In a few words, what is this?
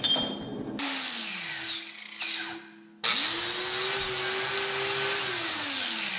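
angle grinder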